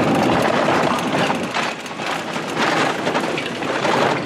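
Vehicle rattling and shaking over a washboarded dirt road: a dense run of small clicks and knocks.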